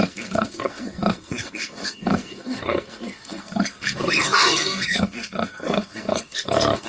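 Nursing sow grunting in short, regular grunts, two or three a second, as her piglets suckle, with a louder, short squeal about four and a half seconds in.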